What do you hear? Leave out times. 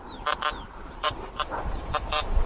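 Metal detector giving short, repeated beeps as its coil is swept over the ground, signalling a buried metal target that reads as iron.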